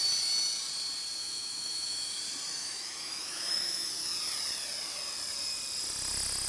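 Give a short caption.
Electric RC model helicopter (Align T-Rex 450 V2) with a five-blade main rotor and four-blade tail rotor in flight: a steady high whine over rotor blade noise, its pitch and loudness rising and falling as it moves about.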